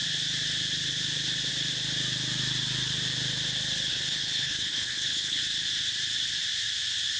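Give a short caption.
A steady chorus of insects: a continuous high-pitched drone that holds at the same level throughout.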